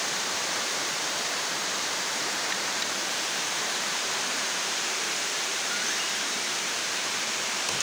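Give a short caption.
Rain falling steadily: a constant, even hiss that does not let up.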